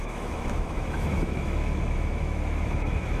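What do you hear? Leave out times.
2017 Carrier Comfort Series heat pump outdoor unit running in heat mode: a steady low hum from the compressor and condenser fan, heard close to the fan grille. Rough crackling runs over it.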